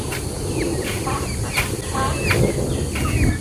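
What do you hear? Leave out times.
Poultry calling.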